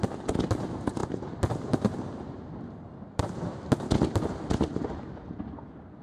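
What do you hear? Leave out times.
Professional fireworks display: aerial shells bursting in rapid volleys of sharp bangs.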